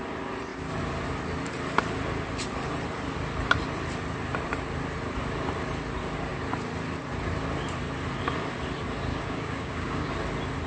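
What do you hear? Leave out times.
A steady low mechanical hum, like a motor running, with scattered light taps of a knife cutting aloe vera gel into cubes on a board.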